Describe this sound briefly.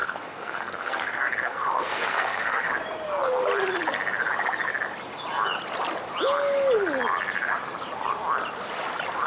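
A chorus of frogs croaking, many overlapping repeated calls.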